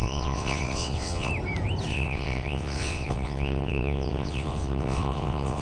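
Small birds chirping over and over, short wavy up-and-down chirps, over a steady low outdoor rumble.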